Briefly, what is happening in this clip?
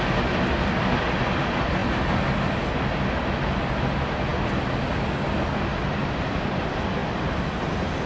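A freight train rolling past, a steady noise of cars running over the rails.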